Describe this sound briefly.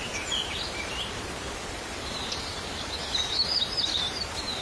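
Outdoor ambience: a steady hiss with many short, high chirps and brief gliding calls from birds, scattered irregularly.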